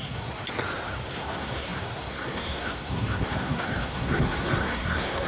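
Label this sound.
bird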